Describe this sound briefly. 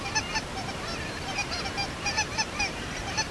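A large flock of geese calling: a continuous chorus of many short, overlapping honks.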